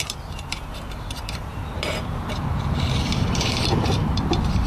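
Light clicks from a hand-pump oil can being squeezed as oil is dripped along a hedge trimmer's cutting blade, over a low rumble that grows louder in the second half.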